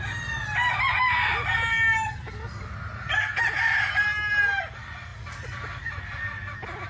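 Gamefowl roosters crowing twice, each crow about a second and a half long, with a steady low hum underneath.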